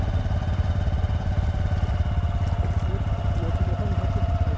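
Small single-cylinder motorcycle engine idling steadily.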